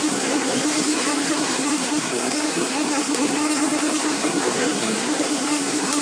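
Steady machine hum with one constant low tone, with a faint click near the end.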